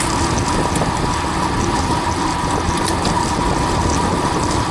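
Steady wind rush and tyre rumble from a road bike riding at race speed, with a faint steady whine over it.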